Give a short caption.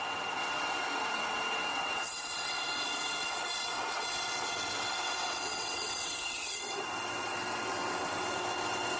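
CNC router spindle driving an overlong R4 ball-nose (radius) cutter through Styrodur extruded polystyrene foam at a 2500 mm/min feed. A steady high spindle whine sits over a cutting hiss.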